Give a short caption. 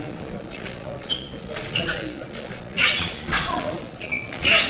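Fencers' shoes squeaking and stamping on the stage piste during épée footwork and lunges: a scattered run of short squeaks and sharp stamps.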